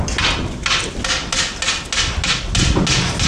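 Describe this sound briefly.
Irregular clatter and knocks of a flock of horned black-faced sheep being driven through metal hurdle pens on a shed floor.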